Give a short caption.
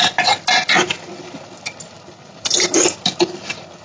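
A spoon stirring a thick curry sauce in a metal pot, knocking and scraping against the pot's sides and bottom in quick, irregular strokes.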